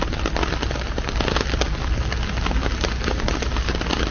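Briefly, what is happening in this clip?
Heavy rain falling on an umbrella overhead: a dense, unbroken crackle of drops, with a steady low rumble underneath.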